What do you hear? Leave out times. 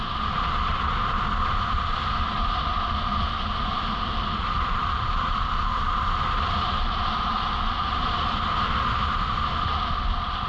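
Wind noise buffeting the camera microphone over the steady hiss of sliding downhill on packed, tracked snow.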